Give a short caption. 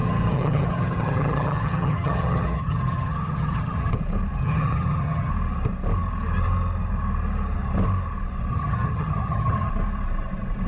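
S&S V-twin engine of a 2003 Big Dog Bulldog chopper running under way, with wind rush.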